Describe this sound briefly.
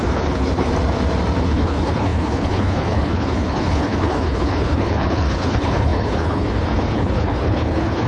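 A field of dirt late model race cars with GM 602 crate V8 engines running around the track in a steady, loud, continuous drone.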